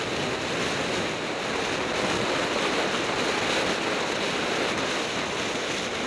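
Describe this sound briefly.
Wind rushing over an action camera's microphone during a fast road-bike descent.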